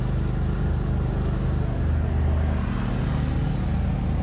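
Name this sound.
motorcycle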